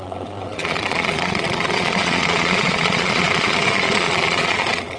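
Mona sewing machine running steadily for about four seconds, stitching a seam along a folded fabric edge; it starts about a second in and stops sharply near the end.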